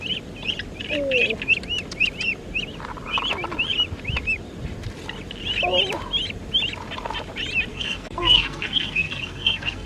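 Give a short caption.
Ducklings peeping.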